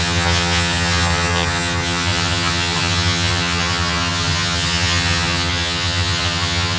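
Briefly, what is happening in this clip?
Steady light rain falling on pavement and lawn.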